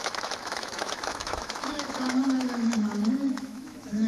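A crowd applauding, a dense patter of hand claps, with a man's voice rising over the clapping about halfway through.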